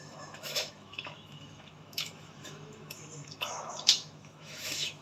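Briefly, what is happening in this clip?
A person slurping up strands of noodles and chewing, with wet mouth sounds and smacks at irregular intervals.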